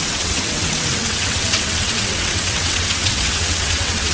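Thin waterfall falling from a sandstone cliff overhang: a steady hiss of water spattering onto the rocks below.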